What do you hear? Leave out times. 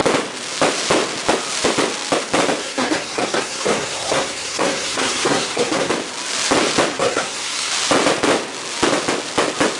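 Fireworks display: a dense, rapid barrage of aerial bursts.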